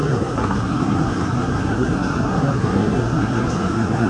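Steady running noise of a Daegu Metro Line 3 straddle-type monorail car in motion, a low even rumble of its rubber tyres on the guideway heard inside the car.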